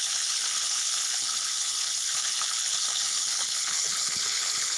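Boneless chicken pieces pan-frying in hot cooking oil as they brown: a steady sizzling hiss with scattered small crackles.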